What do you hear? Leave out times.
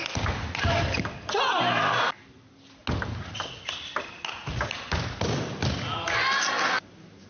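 Table tennis rallies: the ball clicking sharply off the paddles and bouncing on the table in quick series of ticks, broken by two short near-silent gaps between points.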